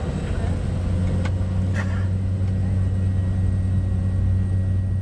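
Light aircraft's engine and propeller droning steadily, heard from inside the cabin as the plane rolls along the runway, with a couple of brief clicks about a second in.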